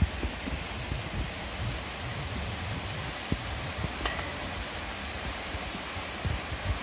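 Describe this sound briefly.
Steady rush of a waterfall pouring into a rock pool, with a few brief low thumps.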